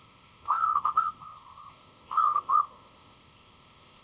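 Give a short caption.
Zebra dove cooing.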